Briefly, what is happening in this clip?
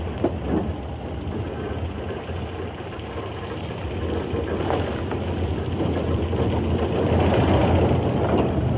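Car horn sounding over the noise of a car driving on a hill road.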